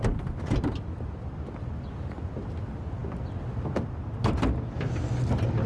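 A few sharp steps or clicks, then a pickup truck's bed cover being unlatched and swung up open, ending in a sharp knock.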